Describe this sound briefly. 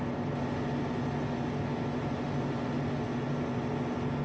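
Loud, steady machinery drone with a constant low hum that does not change.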